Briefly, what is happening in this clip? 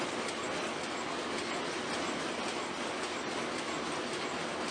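Butter packaging line running, with a fully automatic cartoning machine and its conveyors: a steady, dense mechanical clatter of rapid small clicks.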